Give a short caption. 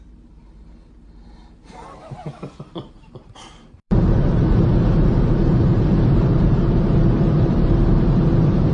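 Loud, steady engine and road noise heard from inside a car's cabin while driving at speed.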